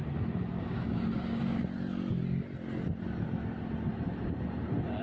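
Motorcycle engine running at riding speed, heard from on board over a steady rush of road noise; its note shifts about two and a half seconds in.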